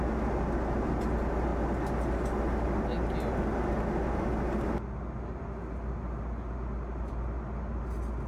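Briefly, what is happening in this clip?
Steady airliner cabin noise, a broad rushing hiss.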